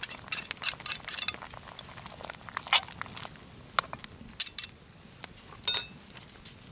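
A metal ladle clinks against a cast-iron camp oven as a stew is stirred. A quick run of clinks comes in the first second and a half, then scattered knocks follow, with one ringing clink about six seconds in.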